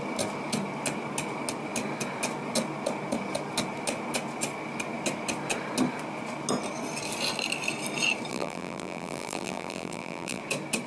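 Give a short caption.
Metal fork clinking against a ceramic plate while chopping soft red jelly.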